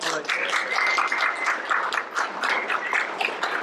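Audience applauding, with dense clapping from many hands.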